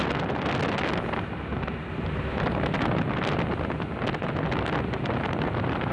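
Wind buffeting the microphone over the steady noise of a ferry under way: its engine and the rush of churning white water along the hull.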